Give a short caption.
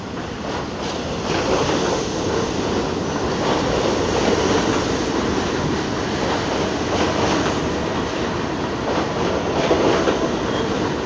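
An R42 subway train running through an elevated station without stopping.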